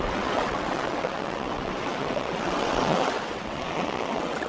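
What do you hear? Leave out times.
Ocean surf breaking and washing up a flat sandy beach.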